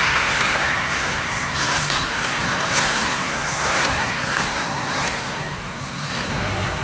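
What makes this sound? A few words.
audience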